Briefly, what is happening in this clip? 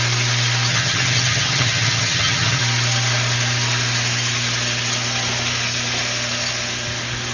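Washer inspection and sorting machine running.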